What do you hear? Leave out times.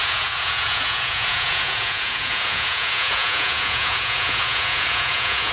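Mushrooms sizzling as they sauté in a wide metal wok over a wood fire, a loud, steady hiss.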